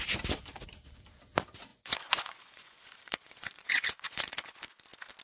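Hand ratchet on a wobble extension clicking in short, irregular runs, with metal tools clinking and knocking, as a turbo pedestal bolt is worked loose. Rustling of hands among the wiring and heat-shield wrap runs underneath.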